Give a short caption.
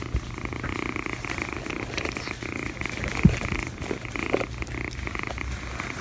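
Kitten purring steadily, close to the microphone, while it is being brushed. A few brief knocks from handling break in now and then.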